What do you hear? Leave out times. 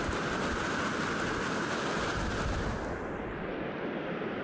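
Steady rushing of a small creek waterfall spilling over rocks and logs.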